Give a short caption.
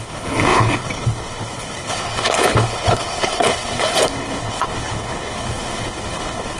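Light clatter and knocks of small objects being handled.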